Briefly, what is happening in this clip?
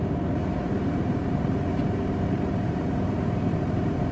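Steady droning hum of a ship's machinery, heard on deck while the main engine is stopped. Several steady tones run through an even rumble, unchanging throughout.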